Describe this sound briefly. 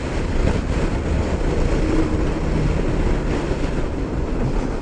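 Steady wind noise on the camera microphone of a moving motorcycle, over the low drone of the bike's engine, a Bajaj Pulsar 220F single-cylinder.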